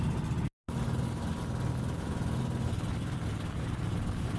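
Motorized outrigger boat's (bangka's) engine running steadily under way, with wind and water rush over it; the sound cuts out briefly just under a second in.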